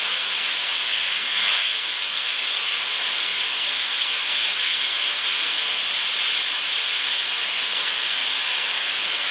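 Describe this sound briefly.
Hitbox HBC45 plasma cutter cutting steel plate.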